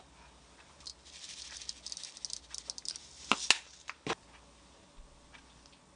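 Sesame seeds sprinkled over a bowl of tteokbokki, a light pattering of many tiny ticks lasting about two seconds, followed by a few sharp clicks around three to four seconds in.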